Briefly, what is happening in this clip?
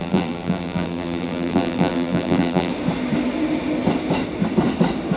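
Kintetsu 9020-series and 1026-series electric train accelerating away from a platform.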